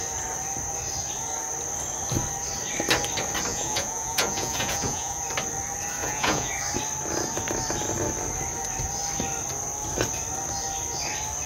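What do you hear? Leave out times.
Steady high-pitched cricket trill with scattered bird chirps.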